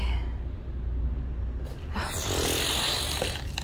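A woman's long, breathy sigh of frustration starting about two seconds in, followed by a couple of faint clicks.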